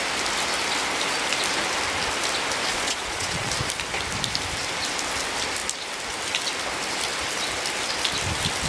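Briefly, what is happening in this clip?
Steady rain falling, with many close, crisp drop taps over an even hiss.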